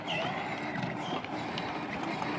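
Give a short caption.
Steady rolling noise of a bicycle ridden along an asphalt street.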